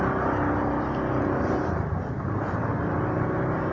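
Motorcycle engine running steadily at low revs as the bike rolls slowly.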